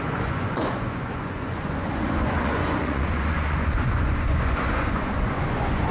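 Outdoor ambience with distant road traffic: a steady hiss and a low rumble that swells in the middle. A single sharp knock about half a second in.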